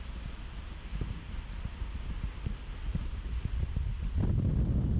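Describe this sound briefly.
Wind rushing over an action camera's microphone in paraglider flight.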